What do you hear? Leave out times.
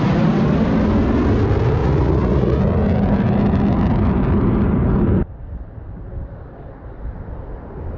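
Two F-35 fighter jets' Pratt & Whitney F135 turbofans roaring as the pair passes low overhead, with whooshing tones sweeping down and up in pitch.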